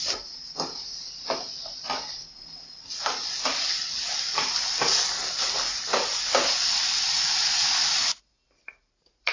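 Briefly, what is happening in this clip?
Diced mango and sugar sizzling in a ceramic-lined frying pan while a spatula stirs and scrapes through it, with frequent knocks of the spatula against the pan.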